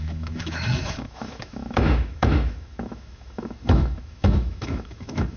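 Plastic interior trim of a BMW E36 being pushed and knocked into place by hand: several sharp, irregularly spaced thunks as the pieces and their clips seat against the car's body.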